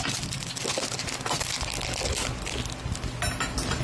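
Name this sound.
plastic packaging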